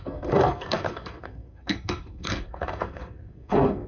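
Hard plastic packaging and clear plastic stand pieces being handled, giving a dozen or so irregular clicks and taps on a tabletop, the loudest about half a second in and another near the end.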